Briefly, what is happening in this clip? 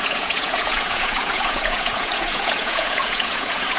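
Steady trickling of running water, an even hiss of flow with faint small ticks and no change throughout.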